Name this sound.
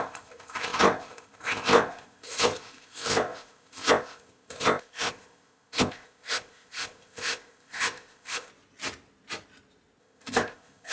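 knife chopping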